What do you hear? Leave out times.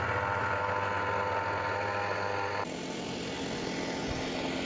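Small engine of a homemade plywood water-jet boat running steadily under way.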